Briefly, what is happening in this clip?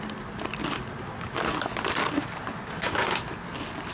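Lay's potato chips crunching as they are chewed close to a clip-on lavalier microphone, in irregular clusters of crisp cracks.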